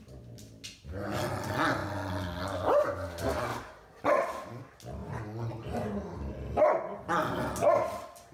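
Two dogs play-fighting: long stretches of low growling, broken by short sharp barks about two and a half seconds in, again a second later, and twice near the end.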